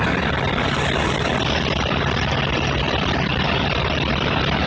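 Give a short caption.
Helicopter cabin noise in flight: the engine and rotor make a loud, steady drone with a low hum, heard from inside the cockpit.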